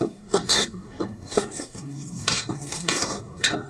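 A metal spatula scraping and knocking against an aluminium pot, about two or three strokes a second, as a wet mix of onions, chicken and ground spices is stirred.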